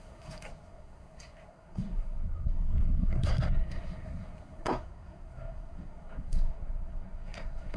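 Microphone handling noise as a boom-mounted microphone is moved and adjusted: low thuds and rubbing, loudest a couple of seconds in, with a few sharp clicks after.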